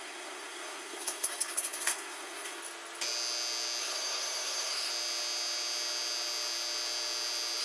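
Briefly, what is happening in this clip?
Induction hot plate humming with a copper-clad pan on it.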